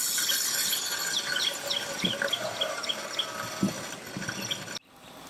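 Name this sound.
songbird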